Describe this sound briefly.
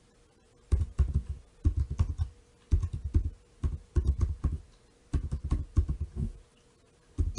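Typing on a computer keyboard.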